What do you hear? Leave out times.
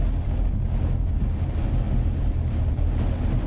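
Heavy typhoon rain and strong wind hitting a moving car, heard from inside the cabin over a steady low road rumble.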